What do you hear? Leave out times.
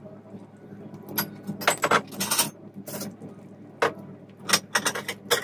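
Cooking utensils clinking and clattering against a pot and a frying pan.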